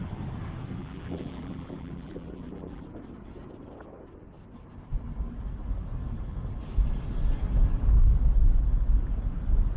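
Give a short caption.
City street traffic: car engines and tyres on the road, with wind buffeting the microphone in a low rumble. The sound fades for a while.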